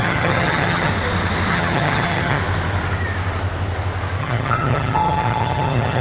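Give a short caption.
Airflow rushing over a keychain camera on the cockpit of a Phoenix 2000 RC glider in flight: a steady low rumble under a broad hiss.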